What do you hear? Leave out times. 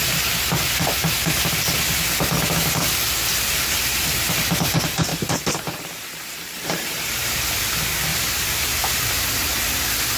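Ground turkey sizzling steadily in a hot frying pan as it browns, with wooden spatulas knocking and scraping against the pan as the meat is stirred and broken apart.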